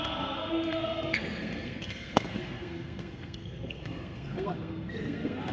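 Badminton rally: a few sharp racket strikes on the shuttlecock, the loudest about two seconds in, and short squeaks of shoes on the court, over the chatter of voices in the hall.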